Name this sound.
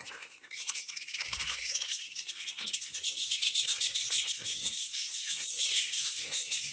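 budgie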